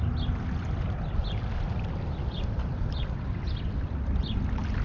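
Small waves lapping at a rocky shoreline, with wind rumbling on the microphone. Faint short high chirps repeat about every half second over the top.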